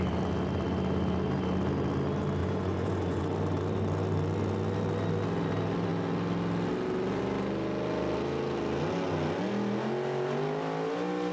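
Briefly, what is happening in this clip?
Supercharged engine of a two-wheel-drive pulling truck running hard through a pull.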